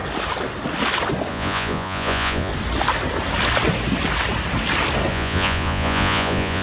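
Wind rumbling and buffeting on the microphone over open floodwater, with faint steps about twice a second as the person filming walks along.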